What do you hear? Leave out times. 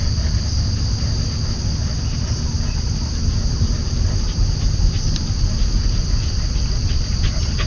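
Steady high-pitched chorus of crickets or similar insects over a low rumble, with a few short dog barks.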